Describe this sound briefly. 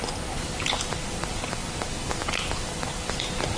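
A person chewing and biting a dry chestnut cake close to the microphone: faint, irregular small crunches and mouth clicks.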